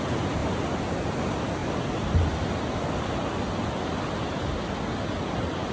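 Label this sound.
waterfall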